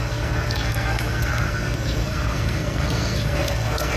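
A few faint metallic clicks from hand tools working at a diesel engine's glow plugs, over a steady low background hum.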